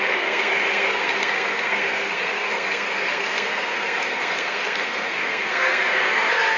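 O-gauge model train running past, with the steady rolling rumble and clatter of the locomotives and autorack cars over three-rail track. About six seconds in, a horn or whistle chord from a locomotive's onboard sound system blows for over a second.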